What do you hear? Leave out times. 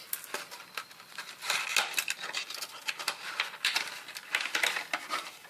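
Small plastic USB wall charger, its cable and its packaging being handled: clicks, taps and rustling.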